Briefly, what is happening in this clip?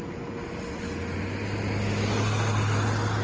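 Road traffic passing.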